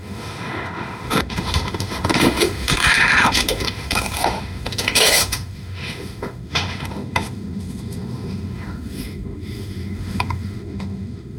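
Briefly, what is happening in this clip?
Kitchen handling sounds.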